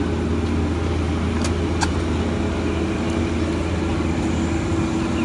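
A steady low mechanical hum with constant tones, with a couple of faint clicks about one and a half seconds in.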